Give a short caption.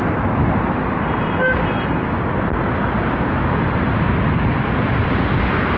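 Steady city street traffic noise.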